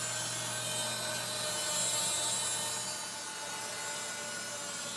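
Bandsaw running and cutting a curve through a stack of maple and walnut boards, the blade noise over a steady motor hum. The cutting gets a little quieter about three seconds in.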